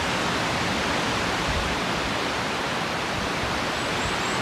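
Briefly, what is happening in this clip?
Sea surf washing steadily at the shore, with low gusty wind rumble on the microphone.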